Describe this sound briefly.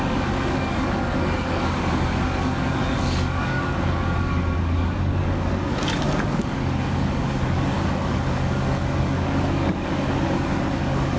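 Liebherr 984 hydraulic mining excavator's diesel engine running steadily under load as it digs and swings.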